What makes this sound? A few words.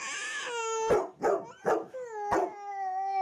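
dog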